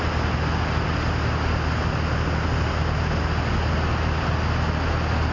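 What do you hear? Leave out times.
Single-engine propeller airplane in cruise flight: a steady engine and propeller drone under a constant rush of airflow noise.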